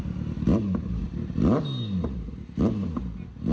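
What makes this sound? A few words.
motorcycle exhaust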